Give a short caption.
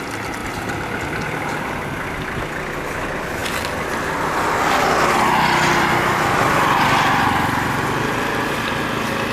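Honda Scoopy i scooter with a tilting trike kit riding past, its engine running with tyre noise on the road.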